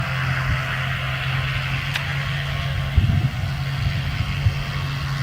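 Microlight aircraft engine running with a steady, distant drone on the ground before take-off. A few low bumps come about three seconds in.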